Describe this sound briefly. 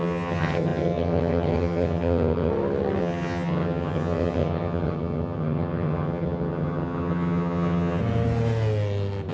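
Sport motorcycles racing past one after another on a circuit, engines revving high and changing gear. The pitch drops as each bike goes by, several passes in a row.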